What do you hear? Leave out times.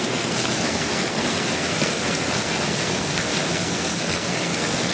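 Case IH combine harvester running while harvesting maize: a steady engine hum under a loud, even rushing noise from the corn header and threshing.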